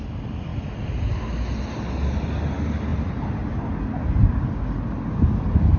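Wind buffeting the microphone: an uneven low rumble with a few sharper gusts in the second half.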